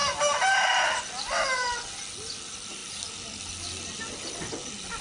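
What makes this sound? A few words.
rooster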